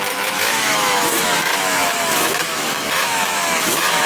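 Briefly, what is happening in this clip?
Sachs DKW 125's single-cylinder two-stroke engine running and being revved again and again, its pitch rising and falling with each blip of the throttle.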